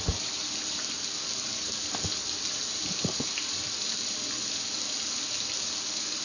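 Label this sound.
hose spray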